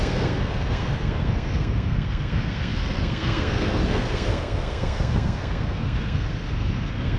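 Wind buffeting the microphone: a steady, low, rumbling rush that rises and falls.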